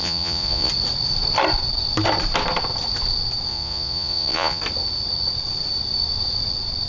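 Insects trilling on one steady high note, with a few short knocks and rustles about one and a half and four and a half seconds in.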